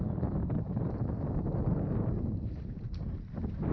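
Wind rumbling on a helmet camera's microphone during a fast mountain-bike descent, mixed with the knocks and rattles of the bike running over a rough dirt trail, with a few sharper knocks late on.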